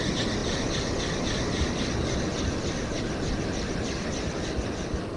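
Spinning reel being cranked to retrieve a lure, a steady whirr with an even ticking about five times a second that stops shortly before the end, over a constant rush of wind and surf.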